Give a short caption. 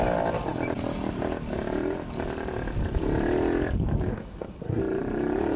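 Trials motorcycle engine, heard close up from the bike, revving up and down again and again.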